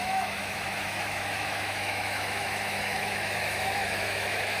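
A steady, even machine drone with a low hum, like an engine running.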